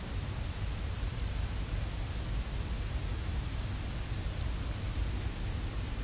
Soundscapes > Nature
20250906 00h00 Gergueil Garden ambience DJI single
Subject : Ambience recording from a garden in Gergueil. Recorded from under a wheel barrow. Date YMD : 2025 September 06 at 00h00 Location : Gergueil 21410 Bourgogne-Franche-Comte Côte-d'Or France Hardware : Dji Mic 3 internal recording. Weather : Processing : Trimmed and normalised in Audacity.